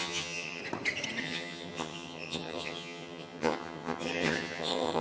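Tennis rackets striking the ball in a fast doubles rally, sharp pops about once a second with a few ball bounces on the hard court. Crowd noise swells near the end as the point is won with a volley.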